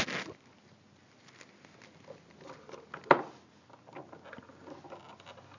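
Small clicks and rustles of hands handling rubber loom bands and a plastic Rainbow Loom, with one sharper click about three seconds in.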